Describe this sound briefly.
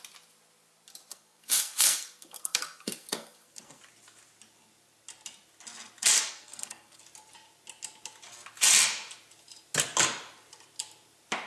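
Scattered sharp clicks and clacks with rustling between, from tools, wires and a receptacle being handled at a wall electrical box.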